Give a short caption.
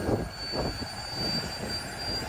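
A turbine helicopter with a ducted fan tail starting up on the ground. A thin turbine whine climbs steadily in pitch as the engine spools up, while the rotor noise grows louder throughout.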